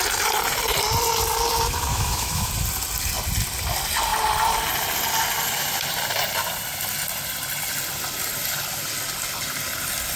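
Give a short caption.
Toy RC speedboat's two small electric motors whining and its propellers churning water.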